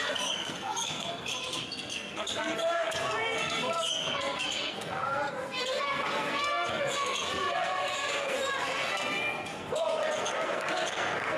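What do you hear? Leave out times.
Basketball dribbled on a hardwood gym floor during live play, with voices of players and spectators going on throughout, echoing in a large hall.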